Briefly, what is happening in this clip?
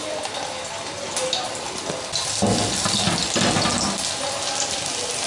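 Beef shami kababs sizzling and crackling in shallow oil on a flat iron tawa, a steady high hiss with small pops.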